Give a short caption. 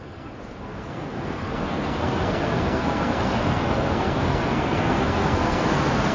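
Fast mountain river rushing over boulders, a steady wash of water noise.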